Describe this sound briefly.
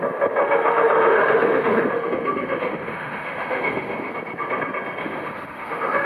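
A high-speed catamaran ferry's engines running as it passes across the water: a steady mechanical drone with a whine of several held tones.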